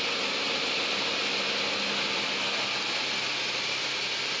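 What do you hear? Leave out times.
Raimann KR 310E chain-feed multi-rip saw running steadily: the spinning saw blade and its motor give a continuous high whirring hiss over a low hum, together with the rattle of the moving feed track.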